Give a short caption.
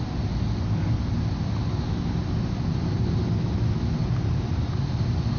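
Chorus of cicadas calling in the background.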